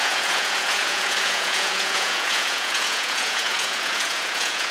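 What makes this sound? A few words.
crowd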